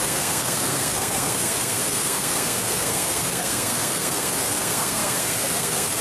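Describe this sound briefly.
Steady, even rush of a waterfall, with faint voices of people now and then.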